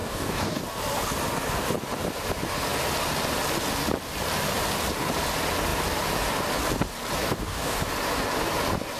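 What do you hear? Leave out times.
Wind buffeting the microphone of a phone held out of a moving car's side window: a steady loud rush, broken by frequent brief dips and gusts.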